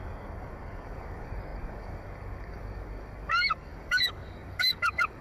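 Bald eagle calling: five high, chirping notes about three seconds in, two spaced apart and then three in quick succession, over a steady background hiss.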